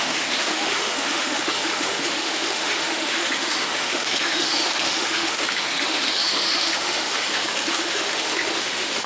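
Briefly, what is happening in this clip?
Steady rushing background noise, like running or trickling water, with a few short, high chirps scattered through it.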